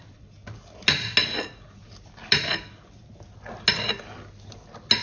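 A utensil clinking and scraping against a mixing bowl while cake batter is folded: six sharp, ringing clinks about every second and a half, with soft scraping between them.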